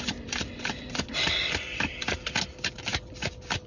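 Deck of tarot cards being shuffled by hand, a quick, irregular run of card clicks and slaps.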